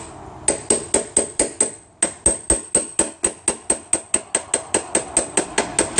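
Rapid light hammer taps, metal on metal with a short bright ring, about five a second, driving the output flange onto the tail shaft of a 5L40E automatic transmission past its O-ring. The tapping pauses briefly near the start and again about two seconds in.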